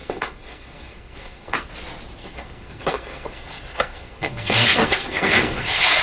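Handling noise from a foam RC glider's wings: a few separate sharp clicks and taps as parts are fitted at the wing root, then, about four seconds in, a louder rustling and scraping as the other foam wing is picked up and moved.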